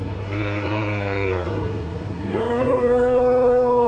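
Cattle mooing: two long moos, the second longer and louder, dropping in pitch as it ends, over a steady low engine drone.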